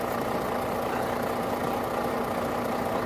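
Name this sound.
truck engine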